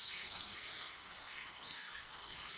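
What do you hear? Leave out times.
Forest ambience.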